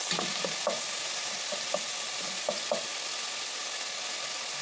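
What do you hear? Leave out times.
Chopped tomatoes, and later pork pieces, sizzling in hot oil in a pot, with a spatula clicking against the pot as they are stirred.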